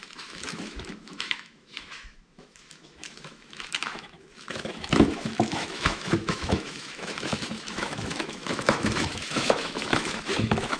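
Bubble wrap crinkling and cardboard rustling and knocking as a wrapped item is pressed into a cardboard box by hand; it goes quieter for a few seconds about a second in, then the crinkling and knocks pick up again.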